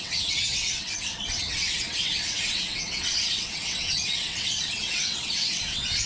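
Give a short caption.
Masked lovebirds in an aviary chattering and squawking without pause, a dense high-pitched twittering of many birds at once.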